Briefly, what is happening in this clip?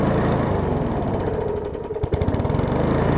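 Briggs & Stratton Classic push-mower engine started.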